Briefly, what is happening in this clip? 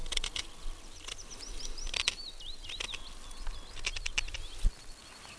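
A carving knife cutting and scraping at a small birch wood container in short, irregular strokes. Birds sing throughout.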